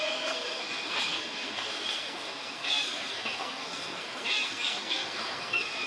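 Outdoor forest ambience: a steady hiss with short, high chirping animal calls every second or so, several coming in quick pairs and dropping slightly in pitch.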